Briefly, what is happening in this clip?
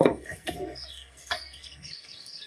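A Labrador gnawing a raw meat bone, giving a scatter of crunches and knocks.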